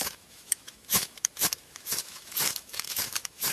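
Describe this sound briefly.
A striker scraped repeatedly down a ferrocerium fire steel over damp grass and leaf tinder.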